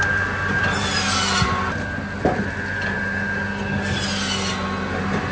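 Wood being handled by forestry machinery: logs knock and scrape against each other and against metal over a steady machine hum, with a few sharp knocks and short rasping, hissing stretches.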